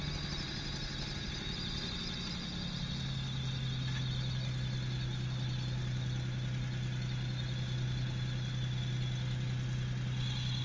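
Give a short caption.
P-51D Mustang's Packard Merlin V-12 running at low power while taxiing, heard from inside the cockpit.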